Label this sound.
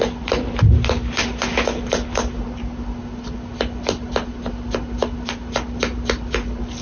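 hands handling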